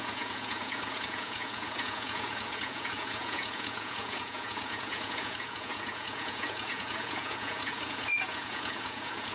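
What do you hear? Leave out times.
Small engine powering the well's rope hoist, running steadily with a fast, even beat.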